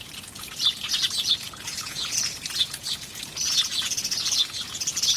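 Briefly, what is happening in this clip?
A group of house sparrows chirping continuously, many short, quick chirps overlapping.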